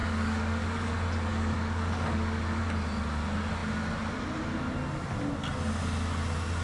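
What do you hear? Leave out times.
Cat 320GC excavator's diesel engine running at a steady speed while it digs.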